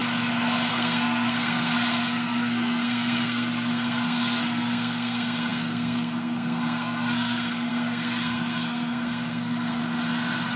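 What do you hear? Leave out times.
John Deere S550 combine harvester running under load while cutting and threshing wheat: a loud, steady machine drone with a strong low hum over a hiss.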